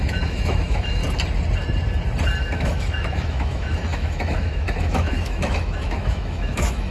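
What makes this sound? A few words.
train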